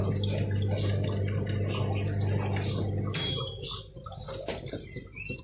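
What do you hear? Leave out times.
Rain dripping and pattering onto wet concrete and puddles, a dense run of small drips and splashes.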